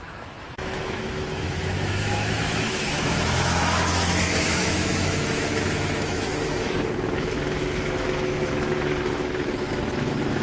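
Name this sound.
engine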